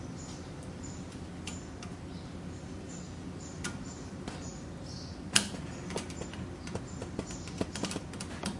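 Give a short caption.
Small metallic clicks and taps as a nut is fitted and tightened with a screwdriver onto a heater rocker switch in an aluminium switch strip.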